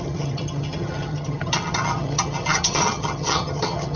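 Metal clinking and tapping as the new front wheel hub's mounting nuts are fitted and started on the studs by hand behind the steering knuckle of a Ford F350. The clinks are sparse at first and come thick and irregular from about two seconds in, over a steady low hum.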